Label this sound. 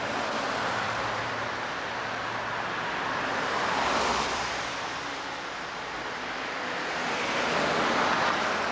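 road traffic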